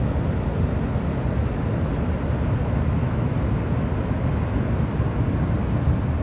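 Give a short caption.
Continuous low rushing of high river water pouring over a low dam and churning through the rapids below it, steady throughout.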